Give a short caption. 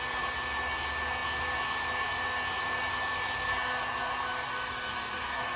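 Hot-air blower running steadily, drying freshly airbrushed water-based paint on a crankbait so it can be heat set.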